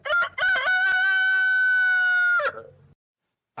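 A rooster crowing: a couple of short notes, then one long held note that cuts off suddenly.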